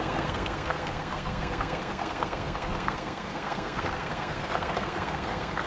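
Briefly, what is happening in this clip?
Heavy rain pouring down steadily in a sudden downpour.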